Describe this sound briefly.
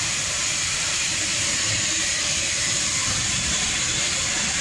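Bulleid West Country class steam locomotive 34092 City of Wells working away from the platform: a steady hiss of steam over the rumble of its exhaust, growing steadily louder as it draws near.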